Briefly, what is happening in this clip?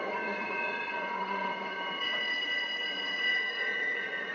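Norfolk Southern work train of camp cars and track machines rolling past at close range. Its wheels squeal in several high, steady tones that come and go and shift over the rumble of the cars.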